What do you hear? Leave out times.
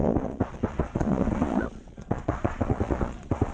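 Paintball markers firing, a near-constant clatter of pops from several guns.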